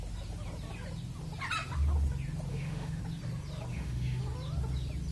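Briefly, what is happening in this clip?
A flock of free-range village chickens clucking as they feed.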